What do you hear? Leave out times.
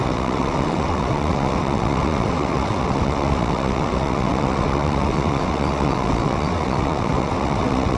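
Steady rush of fast-flowing water churning through a channel.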